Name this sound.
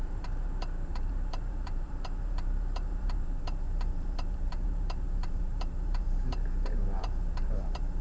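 turn signal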